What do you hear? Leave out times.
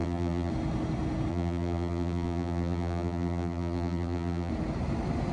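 Kubota M7-151 tractor's four-cylinder turbo diesel running as the tractor drives slowly.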